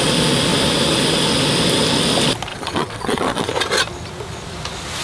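Hot water poured in a steady thin stream from a stainless kettle into a drip coffee bag. The pour cuts off suddenly about two and a half seconds in and gives way to several light metallic clinks and knocks as a metal mess tin is handled.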